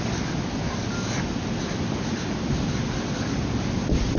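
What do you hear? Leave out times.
Marker pen writing on a whiteboard: faint squeaky strokes, with an occasional knock of the pen against the board.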